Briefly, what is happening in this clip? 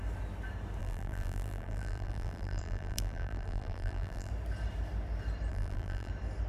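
Diesel freight train rumbling: a continuous low pulsing engine drone that grows gradually louder, with a thin steady high squeal above it.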